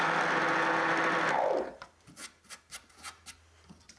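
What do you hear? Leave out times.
Drill press motor running steadily while boring into plywood.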